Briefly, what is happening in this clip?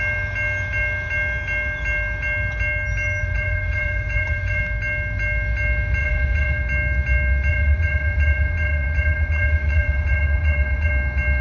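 Diesel locomotives, a CN EMD GP40-2W and GP38-2, approaching with a deep engine drone that grows steadily louder.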